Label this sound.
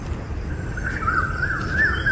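birds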